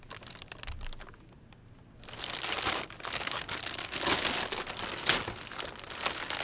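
Clear plastic shipping bag crinkling as it is slid and pulled off a computer. It goes briefly quieter about one and a half seconds in, then turns louder and denser.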